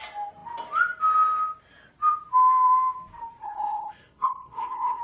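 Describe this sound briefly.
A person whistling a slow tune, a string of held single notes that step up and down, with short breathy gaps between them.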